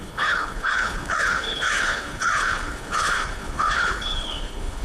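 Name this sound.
crow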